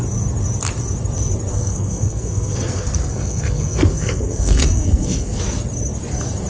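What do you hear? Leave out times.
Insects trilling steadily in a high, unbroken drone, with a few brief rubbing and handling noises from a cloth wiping down a small wooden box.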